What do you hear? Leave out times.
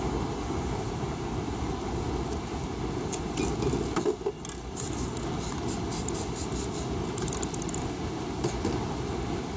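Steady city traffic noise, with a few sharp clicks and metallic clinks now and then as spray-paint cans are picked up, shaken and set down on the table and the painted sheet is handled.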